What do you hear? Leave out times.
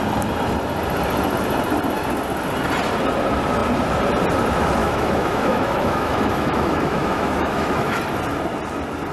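Old green Basel tram rolling past on street rails: a steady running noise of wheels and motors mixed with city street noise.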